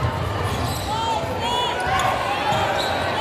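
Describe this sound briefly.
A basketball bouncing on a hardwood court and sneakers squeaking in short chirps.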